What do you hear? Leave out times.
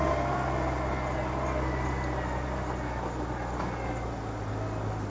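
Heavy machine engine running steadily.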